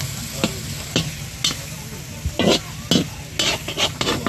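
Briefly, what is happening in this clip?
Irregular sharp clinks and knocks of utensils against cookware, over a faint hiss.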